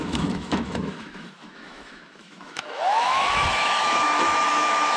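Electric heat gun switched on about three seconds in: its fan motor winds up in a rising whine, then settles into a steady whine with a rush of hot air. It is warming a frozen pit bike's engine for a cold start. A few handling knocks come before it.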